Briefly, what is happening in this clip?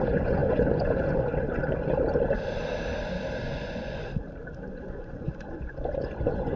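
A scuba diver breathing through a regulator, heard underwater.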